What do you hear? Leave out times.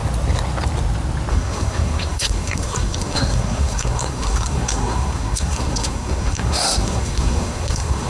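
Close-up mouth sounds of a person chewing and biting into food, the spicy stir-fried frog and raw vegetables of a mukbang meal. Soft wet chewing is broken by many short sharp crunches and clicks.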